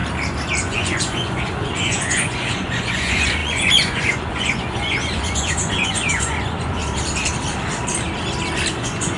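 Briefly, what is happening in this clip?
Small birds chirping and twittering busily, many short, quick notes overlapping, over a low steady background rumble.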